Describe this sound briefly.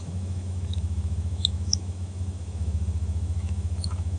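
A steady low electrical hum runs throughout.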